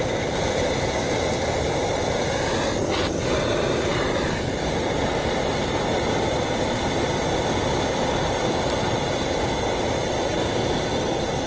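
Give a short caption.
Hand-held gas torch flame burning with a steady hiss as it heats copper pipe fittings for sweat-soldering.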